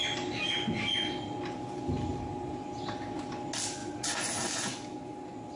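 Metal door-lock hardware being handled and fitted against a metal door: a few short squeaks in the first second or so, a sharp click a little before the fourth second, then a brief scrape.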